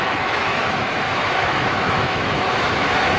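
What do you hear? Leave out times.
Emirates Airbus A380's four jet engines at taxi power.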